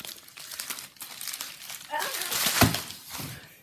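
Plastic postal mailer bag crinkling and rustling as it is handled and pulled at to get it open, with a single loud thump near three seconds in.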